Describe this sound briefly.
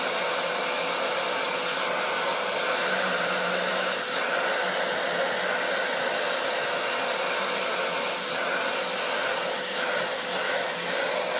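Vacuum cleaner running steadily with a constant hum, its hose nozzle held against a bare scalp to suck up loose hair.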